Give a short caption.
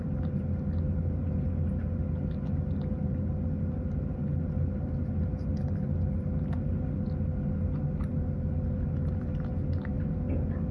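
A cat eating chopped carrot mixed with bonito flakes from a ceramic bowl: soft chewing with faint small clicks. A steady low hum runs underneath.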